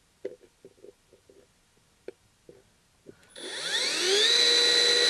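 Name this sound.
cordless drill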